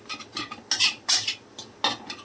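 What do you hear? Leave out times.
Steel spatula scraping and clinking against a metal kadhai as ghee-roasted water chestnut flour is stirred.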